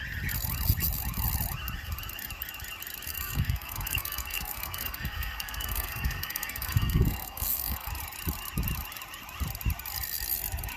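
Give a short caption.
Wind buffeting the phone's microphone in gusts, with a faint, wavering high squeal running underneath.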